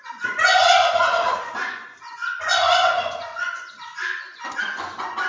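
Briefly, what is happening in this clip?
Chickens calling.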